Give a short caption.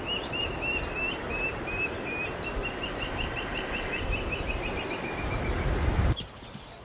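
Outdoor bird calls over wind noise. First a bird gives a series of descending trilled calls over a low rumble.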